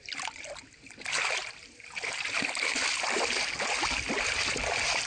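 Water splashing inside a bamboo polo fish trap held down in shallow floodwater: a couple of short splashes, then continuous churning splashing from about halfway through.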